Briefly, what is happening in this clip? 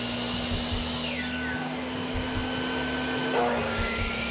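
Bucket-top shop vac running steadily, drawing dust from a miter saw's exhaust port.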